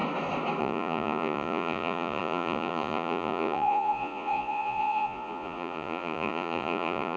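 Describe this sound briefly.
A steam locomotive hauling a passenger train runs past with a steady rumble of train noise.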